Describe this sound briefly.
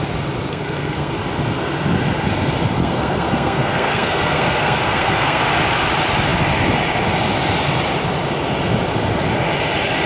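Airbus A320 jet engines running at low taxi power as the airliner rolls slowly along the runway: a steady engine noise with a faint whine, swelling a little now and then.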